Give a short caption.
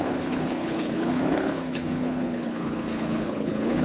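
Formula Offroad hill-climb buggy's high-powered engine revving hard up a steep slope.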